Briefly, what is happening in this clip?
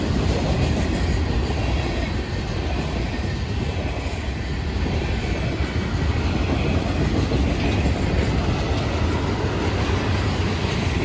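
Freight cars rolling past close by: a loud, steady rumble and clatter of steel wheels on the rails.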